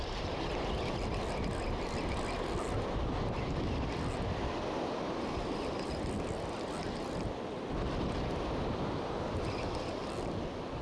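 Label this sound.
wind and surf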